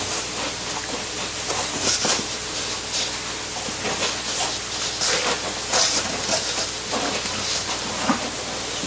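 Scattered soft rustling and scraping of foam and cardboard as hands work a small telescope tube out of its tight-fitting foam packing in a box, with one sharper knock near the end.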